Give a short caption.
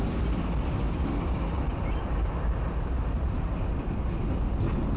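Norfolk Southern diesel freight locomotive sounding its multi-chime air horn for a grade crossing in four blasts.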